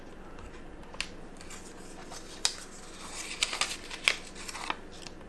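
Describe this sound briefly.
Paper envelope of a replacement watch crystal and a steel watch case being handled on the bench.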